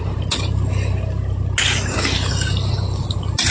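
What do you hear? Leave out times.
Irrigation water running along a furrow over a steady low hum.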